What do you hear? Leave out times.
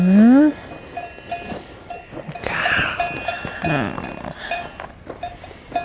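Livestock bells clinking on and off as Valais Blacknose sheep move while grazing.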